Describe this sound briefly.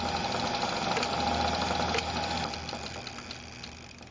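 Old Argo mechanical taximeter driven through its cable by a speedometer test machine: a steady whir of turning gears.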